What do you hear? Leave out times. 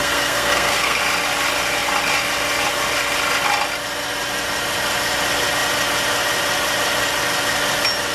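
Wood lathe running steadily, spinning a wooden pen blank on its mandrel.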